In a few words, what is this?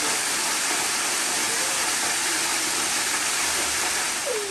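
waterfall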